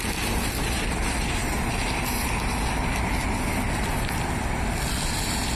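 Low engine and tyre noise of a small sedan manoeuvring at walking pace, mixed with a steady wind rush on the microphone.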